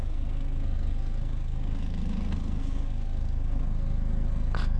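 2020 FAW Besturn X80's 2.0-litre naturally aspirated four-cylinder engine idling steadily, heard from beneath the rear of the car close to the exhaust. A single short knock sounds near the end.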